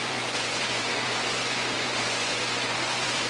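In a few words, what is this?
rowing machine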